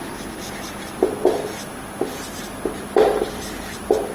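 Whiteboard marker writing on a whiteboard: several short, faint strokes at an uneven pace as a word is written out.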